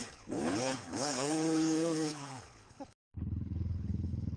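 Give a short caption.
Dirt bike engine revved in repeated short throttle blips.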